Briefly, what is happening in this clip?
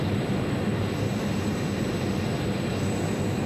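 Floatplane's engine and propeller running steadily at close range on approach for a water landing, a dense drone with a high whine on top that falls slightly in pitch late on as power comes back.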